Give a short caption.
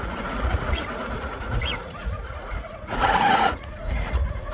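Scale RC rock crawlers' electric motors and geartrains whining as the trucks climb a dirt and rock slope.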